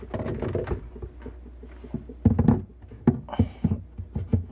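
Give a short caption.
Plastic filter cartridges of an A.O. Smith AO-US-RO-4000 reverse osmosis system being handled and twisted into their manifold.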